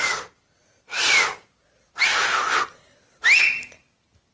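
Finger whistling: four breathy blows, mostly rushing air with only a faint whistle note. The last is the loudest, a short whistle rising in pitch.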